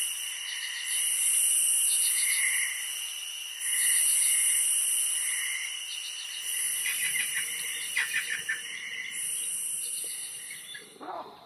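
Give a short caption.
Night chorus of insects, crickets among them: several steady high trills.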